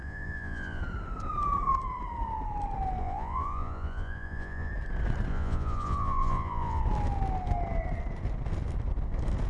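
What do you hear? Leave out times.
Fire department vehicle's siren on wail, heard from inside the moving vehicle.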